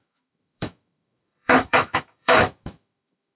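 Small metal parts of an industrial bartack machine's oscillating shuttle assembly clicking and clinking as the race and hook are lifted out by hand. Two faint ticks come first, then a quick run of sharper metallic knocks about one and a half to three seconds in.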